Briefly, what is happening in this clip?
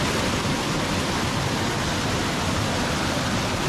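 Small creek waterfall rushing and splashing over rocks close by: a steady, loud, full rush of falling water.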